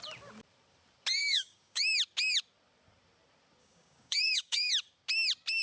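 Indian ringneck parakeets giving loud, harsh squawks: three about a second in, then four more in quick succession near the end, each a short call that rises and then falls in pitch.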